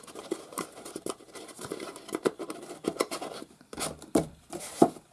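Cardstock lid being pushed down over a cardstock box, a snug fit: a run of short scrapes and taps of card rubbing on card, with a few louder ones near the end.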